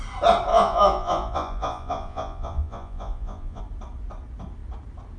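A man laughing heartily: a long string of quick laughs, about four a second, loudest at first and fading away over about five seconds.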